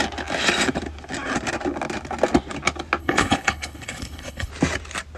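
Clear plastic blister insert of a collector's card tin being handled and pried loose: crinkling with a run of clicks and snaps, the sharpest about three seconds in.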